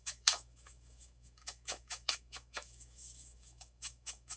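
Inking tool rubbed along the edges of paper in quick, light strokes, about three a second, as the paper edges are darkened with ink.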